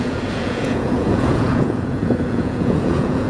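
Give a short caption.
Intermodal freight cars of a stack train rolling past close by: a steady rumble of steel wheels on the rails, with a low hum and irregular clicks and clacks over the rail joints.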